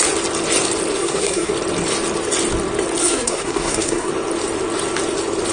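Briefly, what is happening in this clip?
Duck curry simmering in a stainless steel pot, a steady quiet bubbling hiss, with a few faint knocks of a wooden spoon stirring it.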